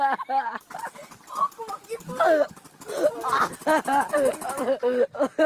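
Excited voices talking and calling out over one another.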